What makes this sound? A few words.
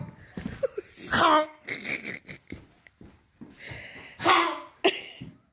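human voice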